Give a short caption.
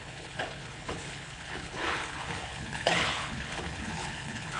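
Metal spoon stirring diced potatoes frying in an aluminium pot, scraping and clinking against the pot a few times over a light sizzle.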